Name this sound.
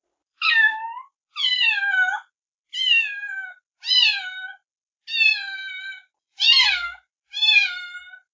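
cat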